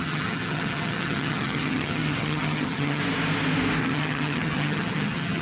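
Dirt-track race car engines running at speed, a steady, continuous drone.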